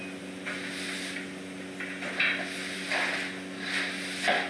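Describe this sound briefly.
Broom sweeping a hard floor in irregular scratchy strokes, with a few knocks from the broom and dustpan, over a steady low hum.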